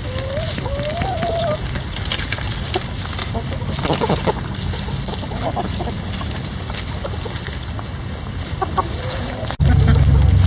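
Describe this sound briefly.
Free-range chickens clucking softly while they scratch and forage, with rustling and scratching in dry leaves and twigs.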